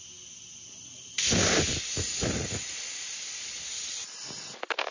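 Hypertherm 65-amp plasma cutter on an Arcdroid CNC arm striking its arc about one and a half seconds in, a sudden loud hiss as the torch pierces and cuts half-inch steel plate, after a faint steady hiss. Near the end the hiss breaks into crackling.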